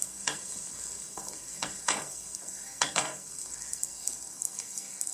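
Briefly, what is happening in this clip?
Egg omelette frying in oil in a nonstick pan.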